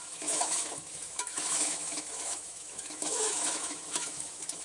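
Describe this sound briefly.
Chicken pieces sizzling in masala in an aluminium pot, stirred with a metal spoon that scrapes and knocks against the pot's side now and then.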